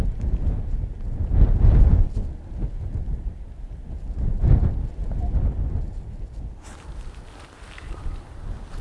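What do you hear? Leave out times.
Gusting wind rumbling on the microphone, rising and falling, with scuffing footsteps and rustling through heather.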